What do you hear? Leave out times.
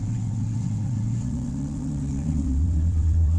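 Evinrude E-TEC 115 two-stroke outboard accelerating hard from no-wake speed as the boat gets up on plane.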